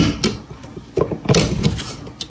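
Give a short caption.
Plastic plug adapter handled and pushed into a round-pin wall socket: a run of irregular clicks, knocks and scrapes of plastic against the socket, a few of them sharp.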